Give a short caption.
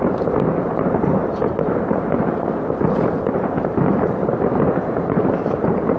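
Many aerial fireworks going off at once: a dense, unbroken run of bangs and crackles as shells and rockets burst overhead.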